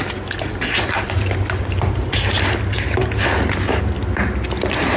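Bare hands mixing and squeezing raw chicken pieces in a thick curd-and-spice marinade in a bowl: wet squelching with many irregular sticky smacks and clicks.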